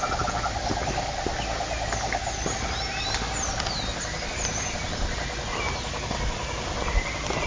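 Forest ambience: a rapid pulsing trill runs through the first half and fades, high sliding bird chirps come in the middle, and a single thump sounds near the end.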